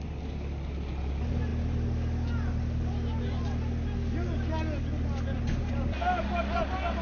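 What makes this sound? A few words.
vehicle engine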